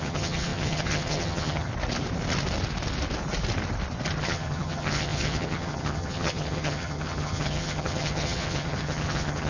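CH-47 Chinook tandem-rotor helicopter running on the ground, its twin turbines and two rotors turning, heard as a loud, dense rumble. Rotor downwash buffets the microphone with gusty wind noise.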